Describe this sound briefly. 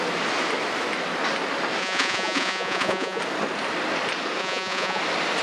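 Kobelco 350 excavator with its Hino six-cylinder diesel working under load as it digs and swings to fill a dump truck, a steady mechanical din.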